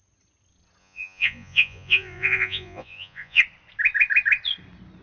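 A songbird singing: a string of sharp chirps that twice breaks into a quick run of four or five notes. A thin, high, steady tone sounds before the chirps begin.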